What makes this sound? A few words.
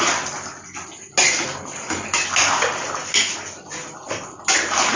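spatula and pot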